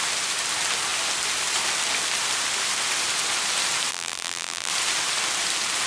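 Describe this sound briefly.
Steady, even hiss, strongest in the high range.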